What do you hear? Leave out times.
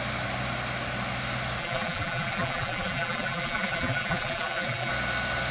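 Case IH 2166 Axial Flow combine harvester working through soybeans: its diesel engine and threshing machinery run with a steady drone.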